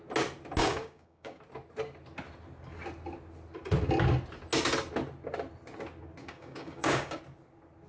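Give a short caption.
Sharp clicks and knocks of an embroidery machine's plastic housing and parts being handled and worked with a screwdriver while it is taken apart, several loud knocks at irregular intervals.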